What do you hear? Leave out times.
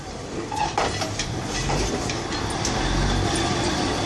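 Diesel passenger railcar rolling slowly past at close range.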